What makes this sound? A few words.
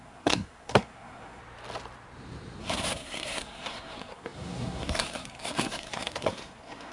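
plastic bag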